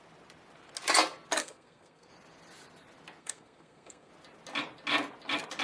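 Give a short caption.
Cowboy CB-4500 heavy leather sewing machine driven slowly by its servo motor, stitching through several layers of saddle leather.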